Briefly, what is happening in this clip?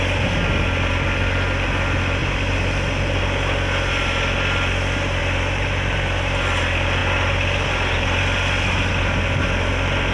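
Engine of a FourJet:S self-propelled crop sprayer running steadily with a low hum as it drives along spraying.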